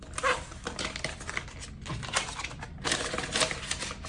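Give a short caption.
Paper banknotes and clear vinyl binder pouches rustling and crinkling in an irregular run of short handling sounds as bills are counted and slid into the pouches.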